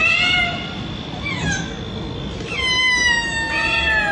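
A cat meowing. There is a short meow right at the start, then a long drawn-out meow from about three seconds in that slowly falls in pitch.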